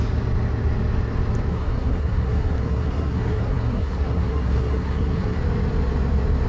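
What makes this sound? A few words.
freight train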